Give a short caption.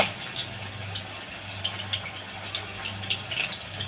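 Battered chicken pieces deep-frying in hot oil in an iron kadhai: a steady crackling sizzle with many small pops.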